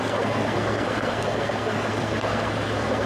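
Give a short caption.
A creek running steadily, with a few faint clicks of a spoon against the plate.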